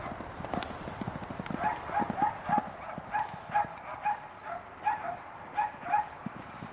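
Horses cantering loose on sand, hooves thudding irregularly in a soft, dull beat. Over them, from about one and a half seconds in, a quick run of short high-pitched calls repeats a few times a second and is the loudest thing heard.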